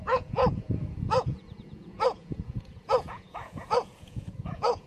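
A Komondor barking in short single barks, seven loud ones roughly a second apart with a few fainter ones between them.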